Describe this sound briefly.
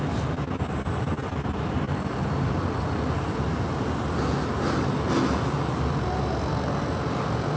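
Steady low outdoor rumble.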